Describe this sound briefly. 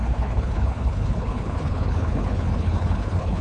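Volkswagen Tiguan's 1.4 TSI turbocharged four-cylinder petrol engine idling with a steady low hum.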